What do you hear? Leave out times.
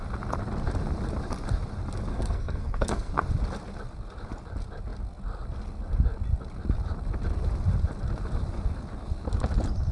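Mountain bike riding down a dirt forest singletrack: tyres rumbling on the trail and wind on the microphone.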